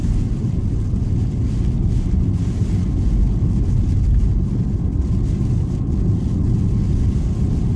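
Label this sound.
car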